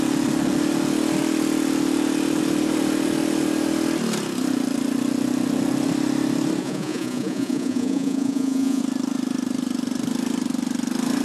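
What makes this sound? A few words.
ATV engine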